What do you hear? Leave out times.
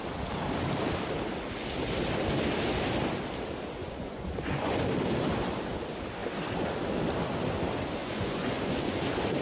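Ocean surf washing onto a beach, with wind buffeting the microphone.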